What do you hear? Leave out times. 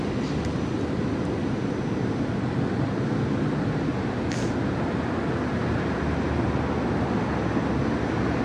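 Train running by.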